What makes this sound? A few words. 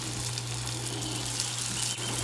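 frying food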